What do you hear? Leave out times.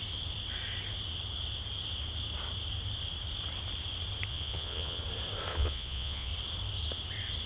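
A steady chorus of insects singing in the woods, in two high, even bands, over a low rumble.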